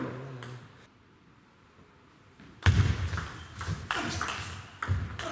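Table tennis ball being hit back and forth between bats and table in a rally: sharp clicks about twice a second, starting about three seconds in after a hush.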